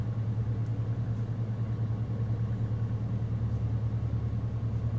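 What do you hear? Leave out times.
A steady low background hum, like a motor running, with a fast even flutter in its loudness.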